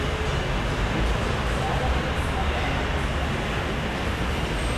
berlin, bürknerstraße: in front of radio aporee - saturday night steet sounds
sitting in front of my door, on the sidewalk, listening to the saturay night sounds of the street, a warm spring night.
(tech: SD702 Audio Technica BP4025)